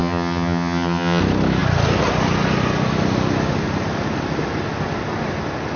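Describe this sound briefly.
A motor vehicle passing.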